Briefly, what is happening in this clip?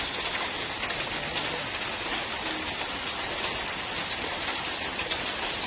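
Steady rain falling, with birds chirping and a dove cooing.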